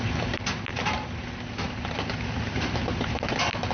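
A rooster pecking at and bumping against the phone at close range: scattered sharp taps, two about half a second in and a quicker cluster of three near the end, over a low steady rumble.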